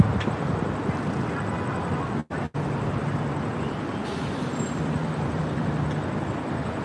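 Road traffic noise with a low engine hum, the sound cutting out twice for an instant about two seconds in.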